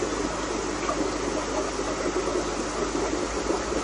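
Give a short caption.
Air-driven aquarium sponge filter bubbling steadily, over an even low hum.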